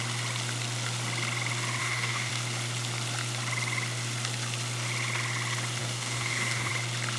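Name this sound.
frog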